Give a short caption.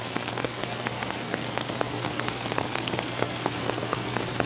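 A steady crackling hiss, like rain on a surface, over a low steady hum.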